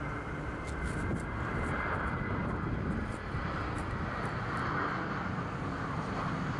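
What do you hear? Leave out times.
Airbus A320 jet airliner on final approach, its engine noise growing louder as it comes in to land.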